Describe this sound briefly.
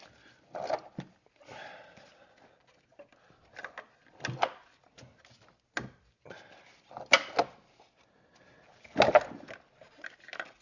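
Irregular knocks, clunks and clatter, as of objects being handled.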